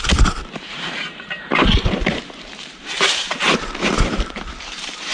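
A metal shovel digging into forest soil: a few sharp strikes and scrapes of the blade in the earth in the first half, then softer, scattered scrapes.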